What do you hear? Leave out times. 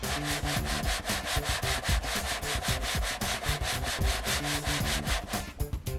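Sheet of corrugated cardboard shaken rapidly back and forth by hand across a tabletop, scraping and rubbing in a fast, even rhythm.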